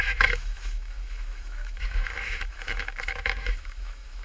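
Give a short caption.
Wind rumbling on a pole-mounted action camera's microphone, with snowboards scraping and sliding on packed snow in several louder rushes.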